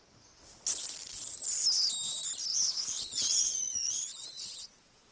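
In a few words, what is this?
puppy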